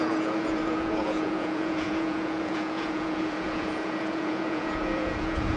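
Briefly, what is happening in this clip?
Jet airliner engines: a steady drone with a held tone as a Japan Airlines Airbus A350 climbs away after takeoff.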